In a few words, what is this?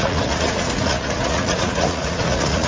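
freight train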